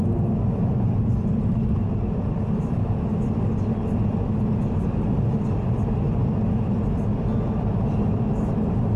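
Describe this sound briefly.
Car driving on an expressway: a steady low rumble of tyres and engine at cruising speed, even throughout with no sudden events.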